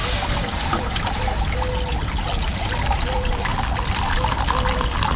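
Freshly boiled water poured from a titanium pot into a metal mug, a steady trickle and splash.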